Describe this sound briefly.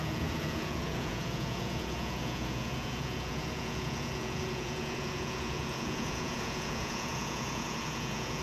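MAN D0826 LOH straight-six turbodiesel of a MAN Lion's Classic city bus, heard from inside the cabin, running steadily and noisily as the bus drives.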